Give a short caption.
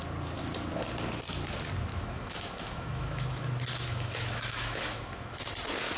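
Protective plastic wrap crinkling and crackling as it is peeled off a new laptop, in an irregular run of sharp crackles.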